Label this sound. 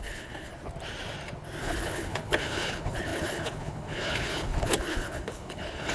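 scraping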